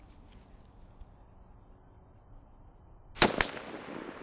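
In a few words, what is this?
gunshot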